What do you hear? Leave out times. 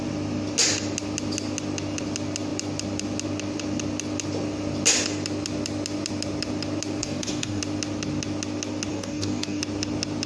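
Pulsed laser mold welder firing as filler wire is fed into a mold's seam.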